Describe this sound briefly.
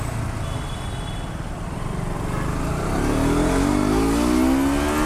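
Motorcycle engine under steady low wind rush.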